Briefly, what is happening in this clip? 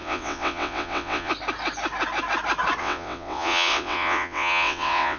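Kookaburras calling in a laughing chorus.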